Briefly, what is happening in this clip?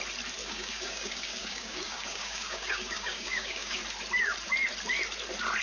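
Waterfall pouring into a pool, a steady rush of falling and splashing water.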